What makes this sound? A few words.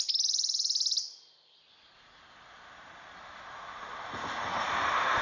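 bird; train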